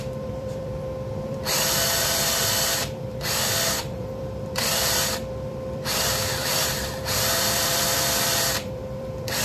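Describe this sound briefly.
A handheld power tool cleaning metal down to bare shine for welding. It runs steadily.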